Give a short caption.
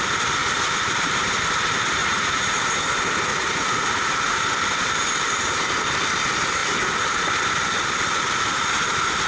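Band sawmill running steadily with a high whine while its blade cuts through short log sections.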